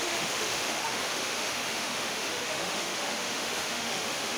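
Fast-flowing river water rushing and swirling around a bridge pier: a steady, even rush of water.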